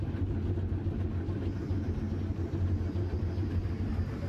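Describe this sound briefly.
Cab noise of a Shay geared steam locomotive: a loud, steady mechanical drone with a low hum underneath.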